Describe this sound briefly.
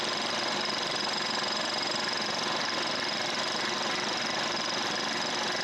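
Milling machine running, its cutter machining a scope ring mount clamped in the vise: a steady loud mechanical noise with a high whine.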